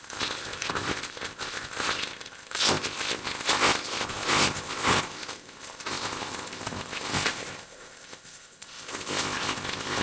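Plastic courier mailer bag crinkling and tearing as it is pulled open by hand, with a few sharp crackles, the loudest about two and a half seconds in.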